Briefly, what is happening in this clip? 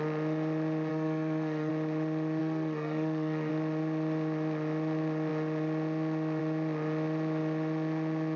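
Radio-controlled model airplane's small engine running steadily at high speed, heard from a camera on board.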